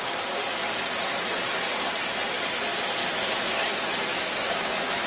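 Electric model train running along the layout's track, a steady, unbroken rolling noise.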